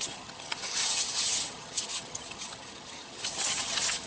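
Soft rustling and sliding of paper and card as a handmade paper journal's tags and pages are handled and turned, in two short stretches with a few light ticks.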